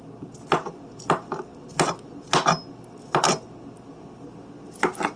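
Kitchen knife chopping canned chicken on a cutting board: about seven sharp, irregularly spaced knocks, with a pause of more than a second near the end.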